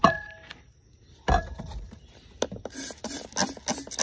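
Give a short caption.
Glassware being handled.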